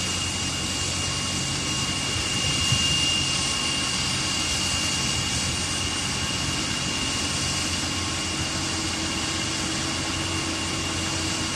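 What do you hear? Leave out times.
Agusta A109 Power helicopter's twin turbine engines running on the ground with a steady high whine and rotor beat.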